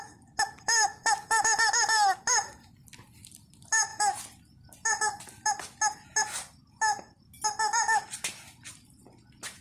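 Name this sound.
rubber chicken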